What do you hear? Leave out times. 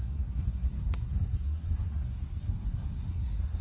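Rustling and clicks of backpack straps and buckles being handled on a bike's rear rack.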